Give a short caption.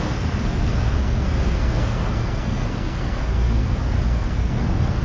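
Wind buffeting the microphone over the steady rush of waves and a low rumble aboard a moving tour boat.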